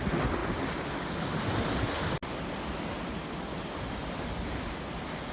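Sea surf washing over shoreline rocks, a steady rushing noise, with wind buffeting the microphone. The sound drops out for a split second about two seconds in.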